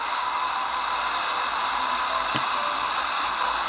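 Degen DE1103 shortwave receiver on 5960 kHz AM putting out a steady hiss with a faint whistle-like tone and a brief click about two and a half seconds in. The noise is the mishmash of overloading FM signals, FM breakthrough from the Tecsun AN-48X active loop antenna swamping shortwave reception.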